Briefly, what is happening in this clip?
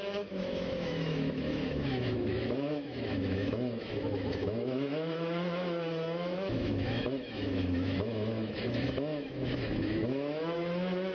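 Alumicraft Class 10 off-road race car's engine, heard from on board.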